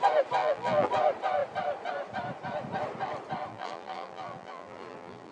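A flock of large waterfowl calling in a fast, overlapping run of honks, loud at first and fading away over about five seconds.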